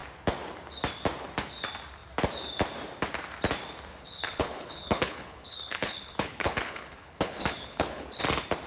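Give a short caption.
Firecrackers and fireworks going off.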